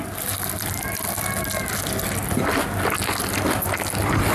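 A man chewing a big mouthful of egg omelette dipped in curry gravy, with irregular mouth clicks and smacks.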